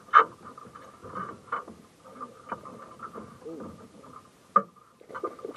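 Sharp knocks and small clattering as a fish is landed with a landing net in a small boat, the loudest knock about half a second in and another just before the five-second mark, with quiet voices between.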